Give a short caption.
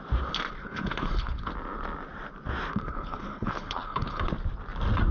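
Abseil down a granite slab: scattered scrapes, clicks and knocks of the rope running through the belay device, hands working the rope and boots scuffing the rock.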